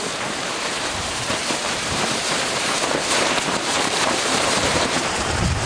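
Wind blowing over the microphone: a steady hiss, with a low buffeting rumble coming in near the end.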